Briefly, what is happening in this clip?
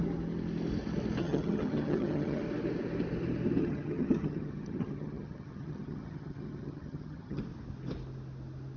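Class 139 Parry People Mover railcar running past and away.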